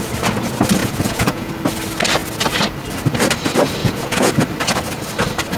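Scattered light knocks and clicks of household items being picked up and set down on a TV stand's shelves, spaced irregularly.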